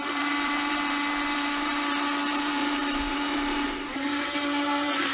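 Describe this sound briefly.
Electric stick blender running steadily in a tall glass jug, emulsifying egg, mustard, lemon juice and oil into mayonnaise as it is drawn slowly upward.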